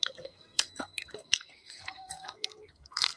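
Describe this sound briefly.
Close-miked mouth sounds of eating dahi puri: crisp puri shells crunching and being chewed, with a dense run of irregular crackles and clicks.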